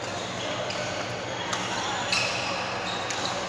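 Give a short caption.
Doubles badminton play: a few sharp racket hits on a shuttlecock and short squeaks of court shoes on the floor.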